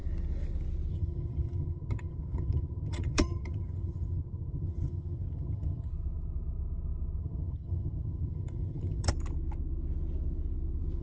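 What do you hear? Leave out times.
Nissan 240SX's 2.4-litre four-cylinder engine idling steadily, heard from inside the cabin.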